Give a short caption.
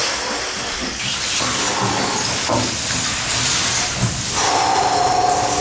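Ice water sloshing in a bathtub as a person shifts and settles in it.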